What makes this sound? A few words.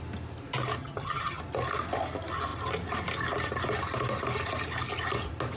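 spoon stirring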